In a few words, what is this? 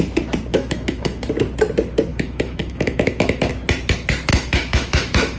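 plastic bowl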